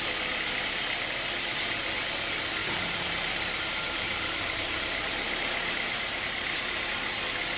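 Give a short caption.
Band sawmill running steadily as its blade cuts lengthwise through a large log.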